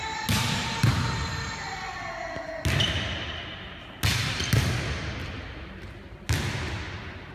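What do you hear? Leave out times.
A volleyball being hit and passed in an empty gymnasium.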